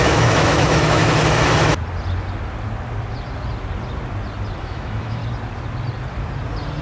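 Airbus A320-214's CFM56 jet engines running loud as the airliner rolls out along the runway after landing. The sound drops abruptly about one and a half seconds in to a much quieter, steady low engine hum of the airliner taxiing.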